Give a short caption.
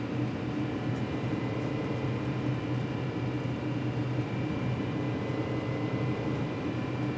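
Steady cabin noise of a car driving slowly along a curving road, heard from inside: an even hum of engine, tyres and ventilation with a few steady tones.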